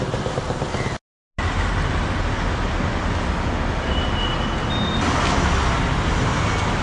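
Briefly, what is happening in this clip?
Steady low rumble of road traffic.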